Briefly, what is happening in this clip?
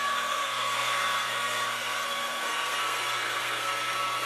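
Electric rotary polisher running steadily with a soft black foam pad, buffing swirl mark remover compound into black car paint: an even motor whine over the hiss of the pad rubbing the panel.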